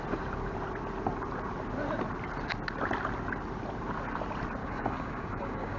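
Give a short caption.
Water lapping and sloshing against the hull of a Hobie Mirage i11S inflatable pedal kayak under way.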